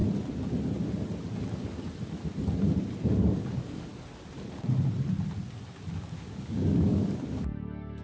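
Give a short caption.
Heavy rain with rolling thunder: a steady hiss of rain under repeated deep rumbles.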